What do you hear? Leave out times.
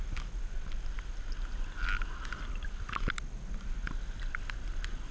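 Muffled water sloshing and low rumbling around a GoPro Hero 3 worn under a scuba diver's hood as the diver rises and floats at the surface.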